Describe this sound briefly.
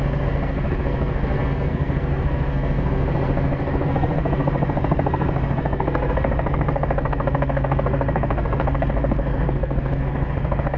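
Small plane's piston engine and propeller running steadily in flight, heard from inside the cockpit as a constant low hum with overtones and no change in pitch.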